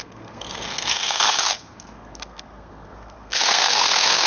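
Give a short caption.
A 24 V cordless mini chainsaw runs in four bursts as its trigger is pulled and released, its chain cutting through a thin sapling. The third burst builds in loudness, and the last and longest one stops abruptly.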